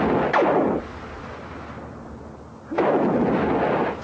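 Sci-fi laser-gun blast sounds: a noisy blast with a quick falling zap ends about a second in, and another blast starts about three seconds in.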